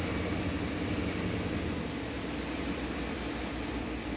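Inboard diesel engines of a fibreglass motor cruiser running under way: a loud, steady low rumble with a broad hiss over it.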